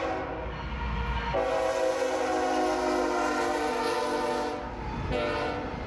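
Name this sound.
train horn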